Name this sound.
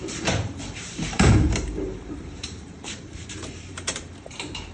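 car bonnet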